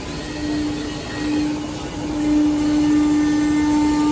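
Five-axis CNC router spindle running with a steady whine as its cutter carves a wooden chair back, the cutting noise growing louder about halfway through.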